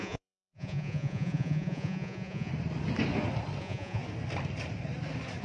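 A steady low engine hum with a few short knocks over it; the sound cuts out briefly about half a second in.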